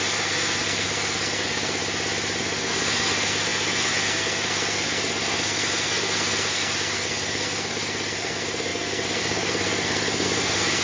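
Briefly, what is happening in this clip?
Large sawmill band saw running with a steady mechanical drone.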